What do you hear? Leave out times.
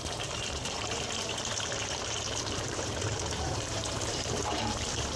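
Biryani rice and water bubbling at a boil in an aluminium pot over the stove, a steady watery seething with a low hum underneath.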